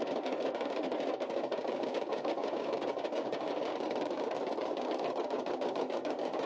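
Several large damrus, hourglass drums beaten with sticks, playing together in a fast, unbroken roll.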